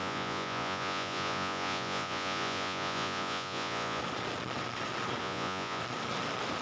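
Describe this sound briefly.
Ultrasonic cleaning bath switched on and running with a motorcycle throttle body soaking in it.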